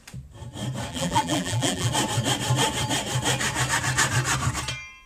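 Hand saw cutting through a small plywood strip clamped in a vise: rapid, steady back-and-forth strokes starting about half a second in and stopping near the end, with the steel blade ringing briefly as the sawing stops.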